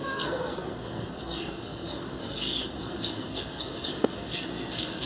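Small birds chirping, many short high chirps, over a steady background hiss. A single sharp click comes about three-quarters of the way through.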